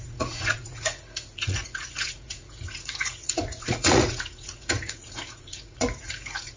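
Metal tongs handling raw chicken pieces in a stainless steel bowl: soft wet squelches and scattered light clicks, with one louder knock about three and a half seconds in. A low steady hum runs underneath.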